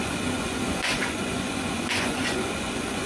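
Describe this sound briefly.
Kitchen knife slicing through tomatoes and knocking on a cutting board.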